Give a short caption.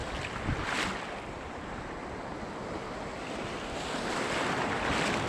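Surf washing steadily with wind buffeting the microphone, swelling briefly a few times as waves surge.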